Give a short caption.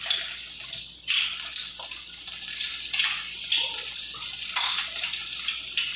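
Battered banana fritters (maruya) frying in hot oil in a wok: a steady sizzle with irregular crackles and pops.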